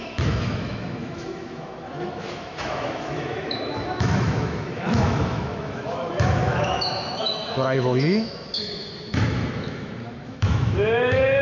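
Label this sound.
basketball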